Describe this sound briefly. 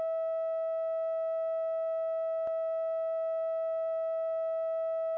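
Steady line-up reference tone recorded with the colour bars at the head of an analogue videotape.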